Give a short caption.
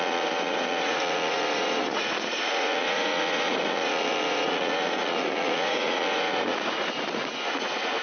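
Small petrol engine of a portable grain auger running steadily, its pitch wavering up and down, with a couple of sharp knocks.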